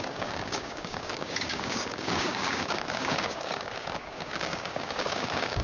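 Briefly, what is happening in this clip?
Rustling and scraping of a bulky 43 kg air-tent carry bag being heaved onto a folding step and shoved into a car's boot, with scattered knocks and crackles of the fabric and frame.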